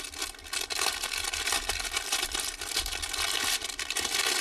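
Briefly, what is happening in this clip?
Clear plastic cling wrap crinkling and crackling as it is pulled off a bundle of small plastic bags of diamond-painting drills.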